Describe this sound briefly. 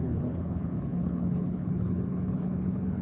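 Steady road and engine drone heard from inside a car driving through a road tunnel.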